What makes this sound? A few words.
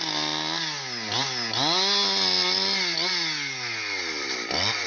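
chainsaw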